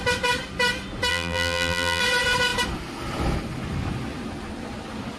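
Vehicle horn honking: a quick run of short toots, then one held blast of about a second and a half that stops about two and a half seconds in, over the noise of street traffic and a running engine.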